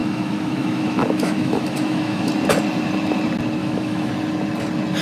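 Ninja air fryer's fan running with a steady hum, heating at 390°F, with a few light handling clicks, one a little sharper in the middle.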